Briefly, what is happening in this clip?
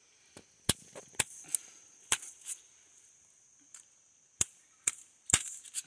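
Machete (terçado) cutting the thin binding wires on a coil of smooth galvanized fence wire: a string of about twenty sharp, irregular clicks and snaps, some in quick clusters.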